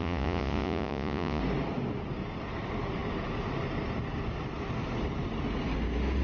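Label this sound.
fire engine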